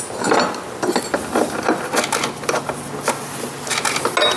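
Scattered light clicks and taps of metal fasteners being handled and tightened by hand on an aluminium mounting plate, with sharper taps about half a second in and near the end.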